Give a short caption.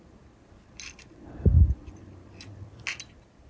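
Handling noise from tying a fishing knot: a handful of small sharp clicks and three soft low thumps as fingers work the line and a coiled wire spring feeder with its bead and swivel.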